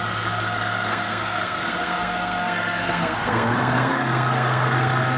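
Small nitro engines of 1/8-scale R/C buggies running on the track: a steady buzzing note that steps up in pitch about halfway through, with pitch rising and falling near the end as a buggy revs.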